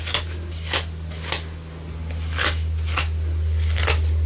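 A comb drawn through hair in about six short, sharp strokes, unevenly spaced, over a steady low hum.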